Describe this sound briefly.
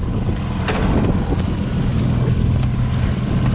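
Boat motor running steadily under a low hum.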